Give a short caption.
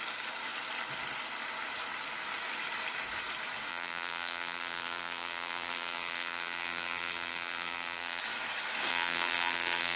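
Onions and chili sauce sizzling steadily in a wok.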